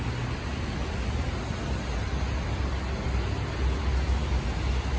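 Steady hiss of rain and car tyres swishing along a wet, flooded street, with a low traffic rumble underneath.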